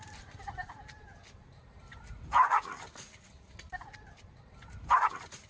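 A dog barking twice, two short sharp barks about two and a half seconds apart, over a steady low background rumble.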